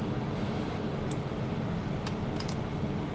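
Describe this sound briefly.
A steady low machine hum under a faint hiss, with scattered sharp ticks at irregular intervals.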